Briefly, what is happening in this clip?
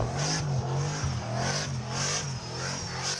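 Turbocharged V8 in a Fox-body Ford Mustang revving up and down over and over as the car spins donuts.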